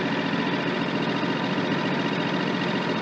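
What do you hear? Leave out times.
Kawasaki small engine idling steadily.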